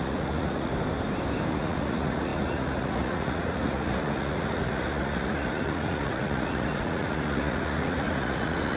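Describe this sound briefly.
Steady running noise of trains at a station platform, with no separate clanks or horn.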